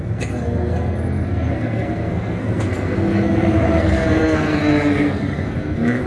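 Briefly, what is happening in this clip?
Race car engines running around the circuit.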